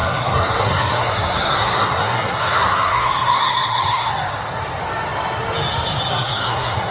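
Indoor volleyball rally: the ball being struck and hitting the court in sharp, scattered knocks that ring in a large hall, with voices calling out.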